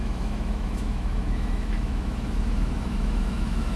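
Steady low background hum with a faint click about a second in.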